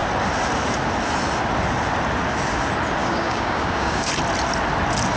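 Steady rumble of road traffic, with a few faint ticks in the second half.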